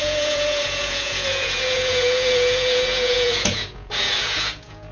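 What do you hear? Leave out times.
Topshak TS-ESD1 4 V cordless screwdriver whirring as it drives a 3.5 × 30 mm screw into chipboard with no pilot hole, its pitch sagging slightly as the screw goes deeper; the screw goes in without any struggle.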